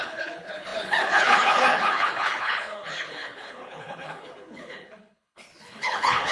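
Studio audience laughter, a sitcom laugh track, dying away. It cuts to silence about five seconds in, and a new burst of crowd noise starts up just before the end.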